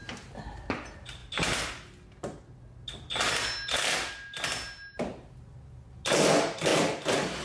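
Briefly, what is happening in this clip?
Ratchet with a 14 mm socket working the power steering pump mounting bolts loose: a series of short bursts of ratchet clicking and metal tool knocks.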